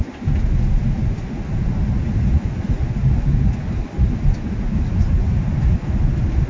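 Cabin noise of an airliner on final approach with flaps extended, heard from a window seat over the wing: a low rumble of engines and airflow that flutters in level.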